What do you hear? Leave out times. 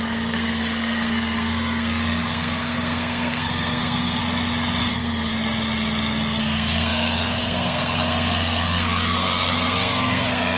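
Fiat 640 tractor's three-cylinder diesel engine running steadily under load as it pulls a trolley piled with sugarcane, growing a little louder as it comes closer.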